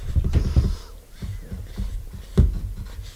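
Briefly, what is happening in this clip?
Paintbrushes scratching and dabbing on canvas.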